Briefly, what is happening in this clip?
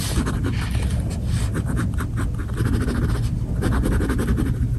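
Drawing strokes scratching on paper, in spells of rapid back-and-forth strokes with short pauses between, as an armadillo is shaded in.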